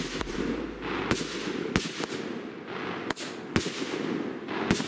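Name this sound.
firework battery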